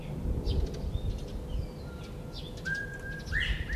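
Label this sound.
bobwhite quail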